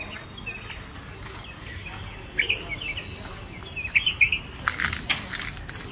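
Small birds chirping in short, scattered calls, with a few sharp crackles about five seconds in.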